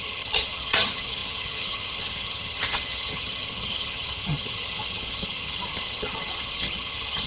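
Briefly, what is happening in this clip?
Wooden club pounding split-bamboo fence stakes into the ground.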